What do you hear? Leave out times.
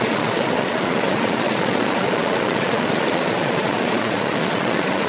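Mountain river in spring flow rushing over boulders in whitewater rapids: a steady, even rush of water.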